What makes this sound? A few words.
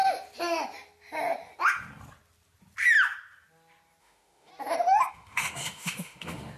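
baby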